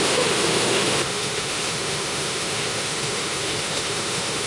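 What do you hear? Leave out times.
Steady rain falling, an even hiss.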